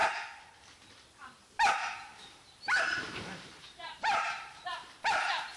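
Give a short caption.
A dog barking: seven loud, sharp single barks at uneven intervals, with fainter higher yips in between.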